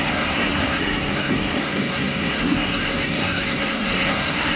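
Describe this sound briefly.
Electric 12S-powered scale RC helicopter spooling up.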